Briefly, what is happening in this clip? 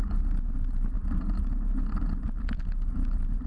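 Steady wind buffeting the microphone of a handlebar-mounted camera on a road bike riding at speed, a loud low rumble, mixed with the hiss of tyres on tarmac and a few faint clicks.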